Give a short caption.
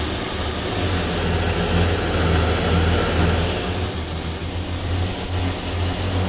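A 2x48 belt grinder running while a wooden knife-handle block is sanded against its belt.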